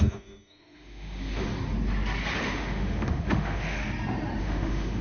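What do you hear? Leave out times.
Steady mechanical background noise with a few light clicks and knocks, as of a plastic device housing being handled.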